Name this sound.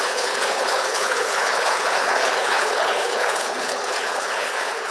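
applause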